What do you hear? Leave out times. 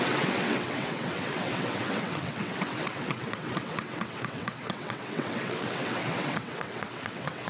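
Knife working wood and bark by hand.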